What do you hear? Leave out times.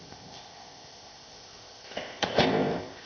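Metal clinks and knocks of hand tools and loose bolts against a Chamberlain 9G tractor's gearbox housing as the front bearing housing is worked free.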